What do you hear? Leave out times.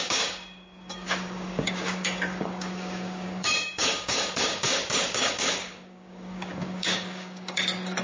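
Hammer striking a flat steel bar held on the edge of a sheet-metal patch panel clamped in a steel bench vise, knocking down a stepped, relieved edge.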